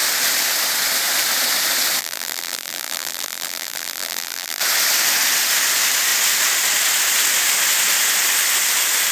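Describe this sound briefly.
Small forest waterfall: a steady rush of water cascading and splashing over rocks.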